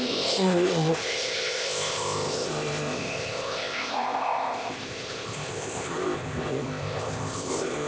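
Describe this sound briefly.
Group C prototype race car engines at racing speed. The engine notes climb gently.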